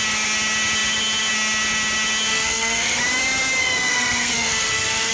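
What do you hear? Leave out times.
Tuned two-stroke engine running hard under dyno brake load, its pitch wavering up and down as the rpm fluctuates.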